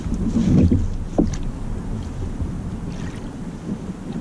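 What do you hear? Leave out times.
A hooked bass splashing at the surface and being scooped into a landing net beside a plastic fishing kayak.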